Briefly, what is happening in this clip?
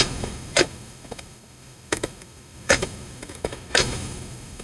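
Fingernail picking and scratching at the corner of the protective film on a handheld battery tester's plastic screen: scattered sharp clicks and ticks at irregular spacing, the film a little difficult to lift.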